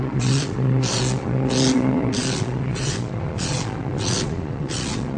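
Plasti Dip rubber-coating aerosol can spraying the first coat, its hiss coming in quick pulses about two to three a second. A low steady hum runs underneath.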